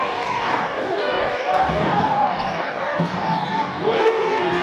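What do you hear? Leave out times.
Live gym sound of a basketball game: spectators' voices and shouts carrying on throughout, with a basketball bouncing on the hardwood court.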